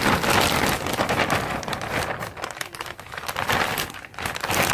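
Thin plastic shopping bag crinkling and rustling as clothes are shaken out of it. It is loudest in the first second or so, then comes in a few softer crinkles.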